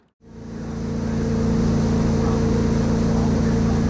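Fishing boat's motor running steadily at speed, a constant engine drone with a rush of water and wind over it. It fades in about half a second in and then holds level.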